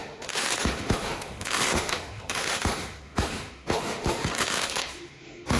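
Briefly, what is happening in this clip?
Aerial fireworks going off in rapid succession.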